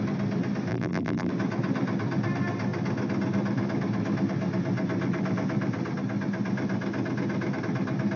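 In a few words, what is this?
conveyor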